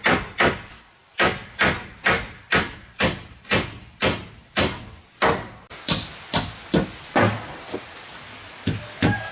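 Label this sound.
tool strikes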